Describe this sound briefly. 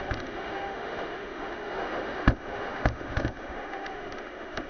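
Small two-stroke 50cc motocross bike engine running hard.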